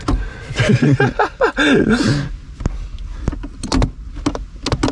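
A person's voice for about two seconds, without clear words. Then a run of irregular sharp clicks and taps as a car's loose gear-shift knob is handled.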